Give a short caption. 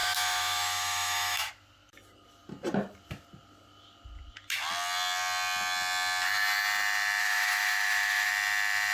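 Ufree cordless hair clipper motor spinning up with a rising whine and running steadily, with a few clicks.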